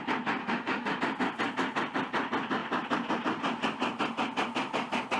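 Steam locomotive running, its exhaust chuffing in a fast, even beat of about six sharp chuffs a second.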